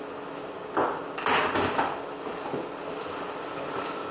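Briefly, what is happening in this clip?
A few sharp knocks and clatters of a computer keyboard being set down and handled on a stone countertop, over a faint steady hum.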